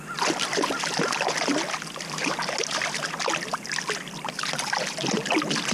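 Hooked white bass thrashing at the surface beside a kayak, a rapid, irregular run of splashes and slaps starting about half a second in.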